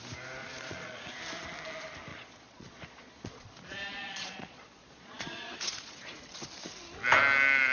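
Sheep bleating, about five separate calls, the loudest ones near the end.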